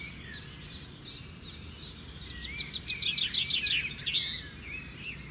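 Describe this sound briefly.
Many wild birds chirping and calling together.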